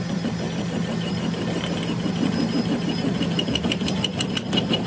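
Metal lathe running with its cutting tool working a steel excavator bucket pin: a steady motor hum, with fast ticking from the cut that becomes more marked past the middle.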